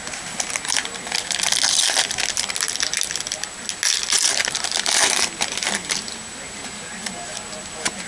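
Plastic wrapper of a trading card pack being torn open and crinkled by hand: a dense crackling rustle for about five seconds, loudest in two spells. After that only a few faint clicks as the cards are handled.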